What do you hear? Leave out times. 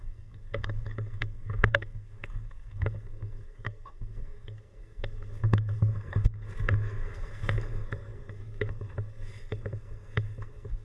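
Yamaha DT175 two-stroke dirt bike being ridden, with wind buffeting the microphone and many sharp knocks from rough ground.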